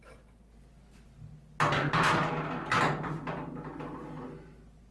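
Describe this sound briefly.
Spare sanding drums and spindles of an oscillating spindle sander being handled in their storage: a couple of small clicks.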